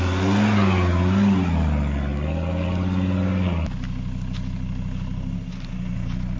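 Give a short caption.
Off-road car's engine running and revving, its pitch rising and falling, with the sound changing abruptly a few times as from cut to cut.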